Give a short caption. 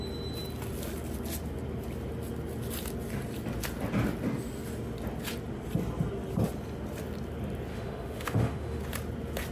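Raw beef muscles being pulled apart by gloved hands along their seams, soft tearing and handling noise with a few sharp knocks.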